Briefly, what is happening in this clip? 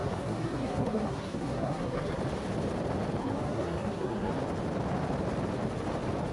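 Small Robinson helicopter running on the ground at idle, its engine and turning rotors making a steady drone.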